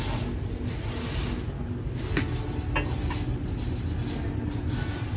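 Steady low hum of a shop interior, with a few faint light clicks about two to three seconds in.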